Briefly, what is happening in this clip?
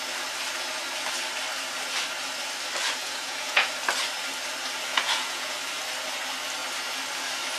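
Flour-dusted chocolate dough being worked by hand and with a metal dough scraper on a floured worktable: a steady rustling hiss with scattered taps and scrapes.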